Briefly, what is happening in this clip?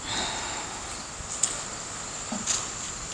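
Near quiet outdoors: a steady, high insect trill such as crickets make, with a few faint clicks and rustles scattered through.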